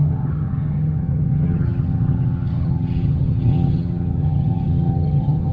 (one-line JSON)
{"title": "Cetatuia Park, Klausenburg, Rumänien - Cluj, Cetatuia, Fortess Hill project, rocket lift off", "date": "2014-05-25 23:00:00", "description": "At the monument of Cetatuia. A recording of the multi channel night - lift off composition of the temporary sound and light installation project Fortress Hill. phase 1 - awakening of the mountain - phase 2 - shepard spiral scale - phase 3 - rocket lift off - phase 4 - going into space - phase 5 - listening through the spheres (excerpt) - total duration: 60 min.\nNote the roof of the monument rattling and resonating with the sound waves.\n- headphone listening recommeded.\nSoundmap Fortress Hill//: Cetatuia - topographic field recordings, sound art installations and social ambiences", "latitude": "46.77", "longitude": "23.58", "altitude": "396", "timezone": "Europe/Bucharest"}